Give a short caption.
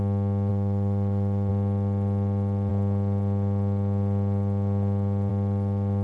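Steady electrical mains hum, a low buzz with many evenly spaced overtones that never changes in pitch or level. It is the only thing on the track, since the film itself has no sound.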